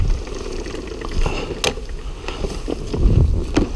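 Wind rumbling on a helmet camera's microphone, with scattered scuffs and knocks as a dirt bike is wheeled over dry ground. One sharp click comes a little under two seconds in.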